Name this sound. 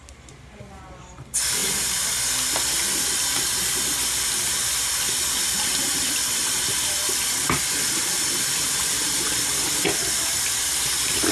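water tap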